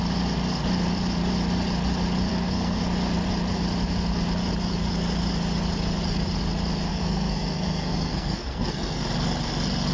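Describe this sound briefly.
Off-road buggy engine running at steady revs.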